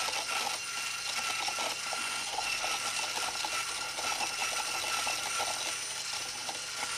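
Electric hand mixer with a wire whisk attachment running steadily at a constant high whine, the whisk clicking and rattling against the plastic cup as it beats thick mayonnaise.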